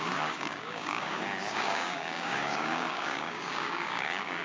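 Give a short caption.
Motocross dirt bike engines revving hard, several at once, their pitch rising and falling over one another as the riders work the throttle around the track.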